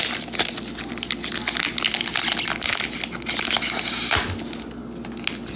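Foil wrapper of a Panini Prizm Draft Picks trading card pack crinkling and tearing as it is worked open by hand, a pack that does not open easily. A dense run of crinkles, a longer tearing stretch from about two and a half seconds in that ends in a sharp snap a little after four seconds, then quieter crinkles.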